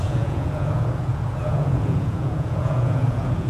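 Steady low-pitched background rumble, even and unbroken, with only faint traces above it.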